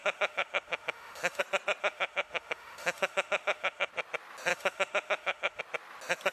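A man laughing in repeated bouts of quick, even "ha" pulses, about seven a second. There are five bouts of about a second and a half each, with short breaths between.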